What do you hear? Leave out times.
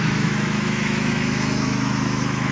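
Ride-on lawn mower engine running steadily as the mower and its rear collector bag pick up fallen leaves.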